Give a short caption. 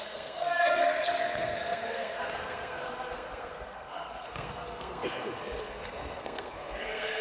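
Indoor futsal game in a large echoing hall.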